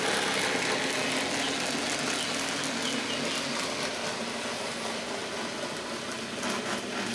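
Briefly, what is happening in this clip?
N scale model locomotives running: small electric motors and gear trains whirring steadily, with a running patter of fine clicks from the wheels on the track.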